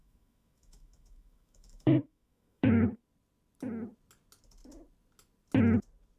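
Short pitched guitar-sample notes coming through Ableton Live's Echo delay with its noise gate on, each cut off abruptly. From about one and a half seconds in they pass in irregular bursts roughly a second apart, as the gate threshold is lowered and more of the signal gets through.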